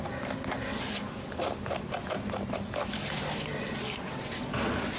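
Palette knife dabbing and scraping oil and cold wax paint on a painting panel: a run of faint short clicks and scrapes, then a louder knock near the end.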